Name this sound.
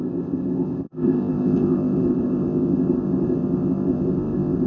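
hammer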